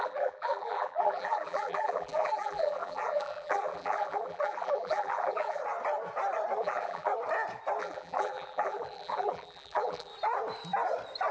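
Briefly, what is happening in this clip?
A pack of bear hounds barking and baying together without a break, many dogs at once with their calls overlapping, at a treed bear.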